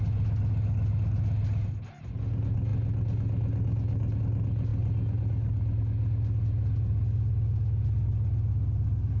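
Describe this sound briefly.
Mid-mounted LS3 V8 of a Pro 4 off-road race truck running steadily at idle, its exhaust heard up close.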